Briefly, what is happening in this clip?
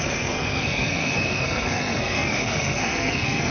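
Circular-knife CNC fabric cutting machine running as it cuts plaid cloth: a steady machine noise with a thin high tone in it.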